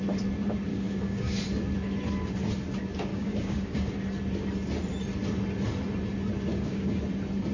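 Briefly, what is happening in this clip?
Duronto Express passenger train running: a steady rumble with a constant low hum, and scattered clicks and knocks from the wheels and running gear.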